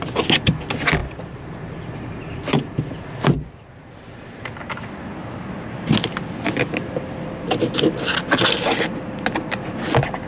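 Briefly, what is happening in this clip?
Handling noises inside a car's cabin: an irregular run of clicks, knocks and rustles as a phone camera is moved about.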